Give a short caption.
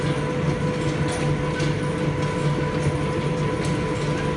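A 1904 lathe running, its four-jaw chuck spinning a cast block while the tool faces it: a steady mechanical drone with a constant whine and a patter of small clicks.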